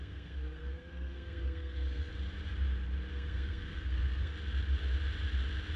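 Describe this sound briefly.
Yamaha snowmobile engine running under way, its pitch rising and falling with the throttle, with heavy wind buffeting on the microphone.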